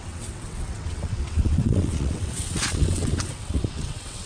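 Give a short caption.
Footsteps through dry fallen leaves on grass, with scattered crisp crackles over an irregular low rumble.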